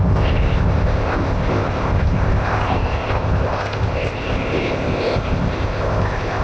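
Strong wind buffeting the microphone, with the steady wash of the sea beneath it.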